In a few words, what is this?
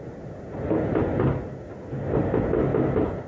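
woodworking hand tool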